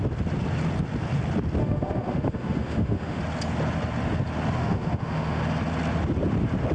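Diesel engine of a tracked armored vehicle running steadily, heard from on board, with wind rumbling on the microphone.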